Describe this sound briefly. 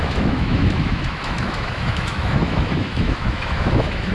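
Wind buffeting the camera microphone: a gusty low rumble that rises and falls.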